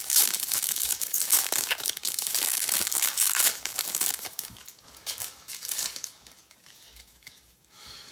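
Foil wrapper of a baseball card pack being torn open and crinkled by hand: a dense run of crackles for about four seconds, which then dies down to faint rustling.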